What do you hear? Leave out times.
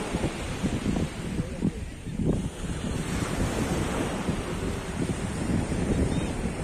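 Wind buffeting the microphone.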